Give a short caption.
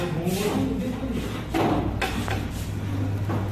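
Small clicks and knocks of a precision screwdriver and an iPhone 6 being handled on a workbench mat while its screws are taken out.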